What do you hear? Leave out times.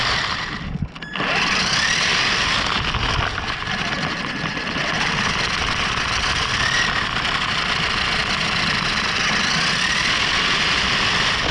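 A radio-controlled car heard from its own onboard camera, driving over rough asphalt. The motor and gears whine, rising and falling with the throttle, over steady tyre and road noise.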